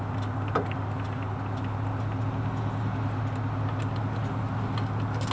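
A vehicle engine idling steadily with a low, even hum, with a few faint, scattered metallic clicks over it.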